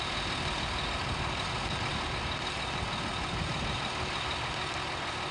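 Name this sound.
diesel engine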